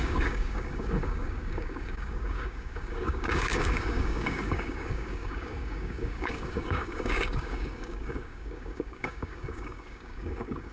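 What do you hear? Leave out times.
Hobie Cat hull driving upwind through choppy water: a steady rush of water and wind, with several sharp slaps of waves against the hull.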